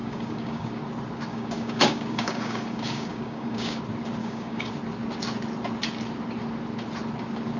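Close-up eating sounds: a man chewing a bite of pizza, with a few short clicks and taps as he handles fish sticks on a metal baking sheet. The loudest click comes about one and a half seconds in. A steady low hum runs underneath.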